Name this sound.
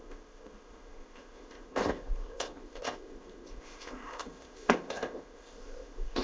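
scooter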